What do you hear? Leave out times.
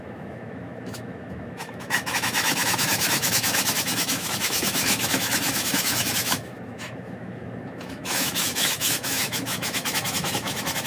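Wooden board edge being sanded by hand with skateboard grip tape used as sandpaper.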